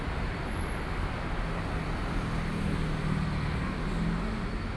中山區中山里, Taipei City - Walking through the streets
Walking through the streets, Traffic Sound, Walking towards the north direction